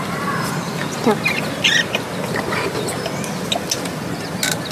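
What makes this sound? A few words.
animal calls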